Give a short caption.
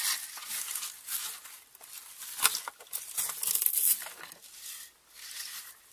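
Blueberry bushes rustling and crackling as a plastic berry picker is raked through them, in irregular bursts.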